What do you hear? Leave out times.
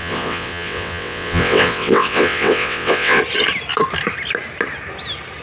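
Metal slotted spatula stirring spinach and chicken masala in a metal pressure-cooker pot.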